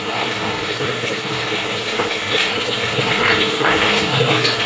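Onion bondas deep-frying in hot oil: a steady bubbling sizzle with scattered crackling pops.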